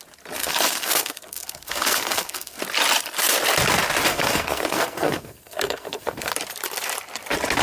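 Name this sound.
handling noise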